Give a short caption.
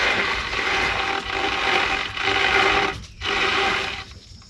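Yamaha Wolverine X4 CVT primary clutch being turned by hand, the drive belt rubbing and scraping in the sheaves as it is worked down to engage.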